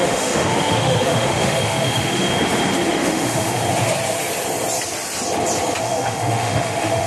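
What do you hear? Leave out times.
Kitchen towel paper roll production line running: a loud, steady mechanical clatter and rattle of the machinery and conveyors.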